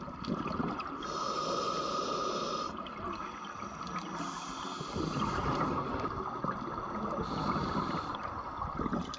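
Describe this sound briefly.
Open-circuit scuba regulator breathing underwater.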